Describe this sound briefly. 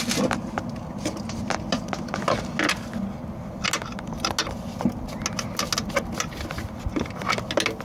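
Irregular small clicks, rattles and scrapes of a small screwdriver and fingers prying at a broken plastic reverse-cable lock on a Sea-Doo jet ski, working the threaded piece loose from its housing.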